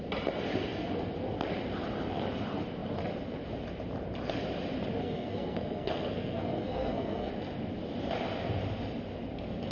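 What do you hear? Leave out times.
Ice hockey game on an indoor rink: skates scraping the ice over a steady arena rumble, with several sharp clicks of sticks and puck striking during play.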